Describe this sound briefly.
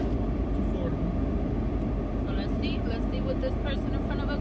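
Steady rumble inside a car cabin with the engine running, under indistinct voices.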